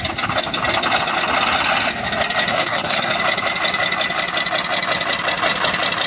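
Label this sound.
engine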